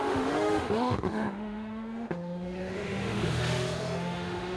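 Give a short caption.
Porsche sports cars accelerating hard one after another, engines revving up in rising notes that drop back at each gear change.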